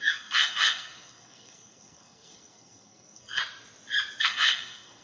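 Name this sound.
parrot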